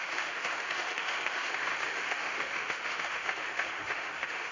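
Audience applauding steadily in a lecture hall: a dense patter of many hands clapping at once, the ovation at the end of a talk.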